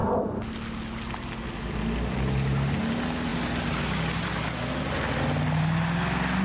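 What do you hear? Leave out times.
Car engines running at low revs, their pitch rising and falling as they move off.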